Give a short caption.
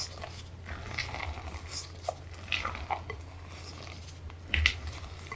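A spatula folding grated carrot into thick, oily cake batter in a glass bowl: irregular wet squelches and stirring sounds, over a steady low hum.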